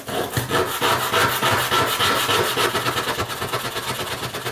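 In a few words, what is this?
sandpaper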